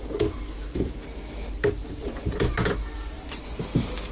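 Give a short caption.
Irregular light clicks and taps of small metal lathe parts being handled and fitted by hand on a small cast-iron bead lathe, about eight sharp knocks scattered through, over a faint steady hum.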